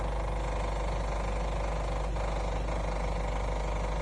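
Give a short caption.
Forklift engine running steadily at idle.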